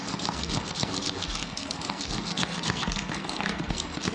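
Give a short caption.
A wire whisk beating ghee and powdered sugar in a glass bowl, its wires clicking rapidly and rhythmically against the glass. The ghee and sugar are being creamed until they combine and change colour.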